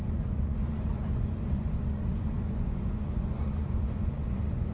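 Cabin noise inside a JR Hokkaido 721 series electric multiple unit under way: a steady low rumble of wheels on rail with a constant low hum.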